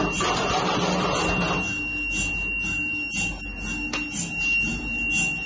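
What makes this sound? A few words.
MRI scanner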